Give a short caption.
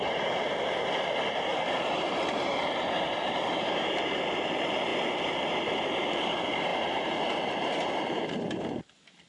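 Flatbread dough frying in a hot, oiled pan on the camp stove: a loud, steady sizzling hiss.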